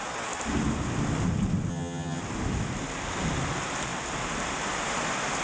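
Heavy tropical downpour hissing steadily, with a low rumble of thunder starting about half a second in and fading over a few seconds.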